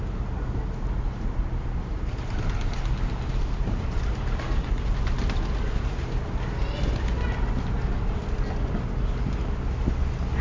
Porto, Travessa Santa Clara - metro train, street ambience
street ambience, metro train crossing on bridge above